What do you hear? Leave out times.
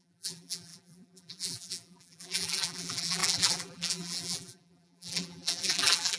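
Baseball cards being handled and a new pack opened: irregular bursts of papery rustling and crisp cardboard clicks.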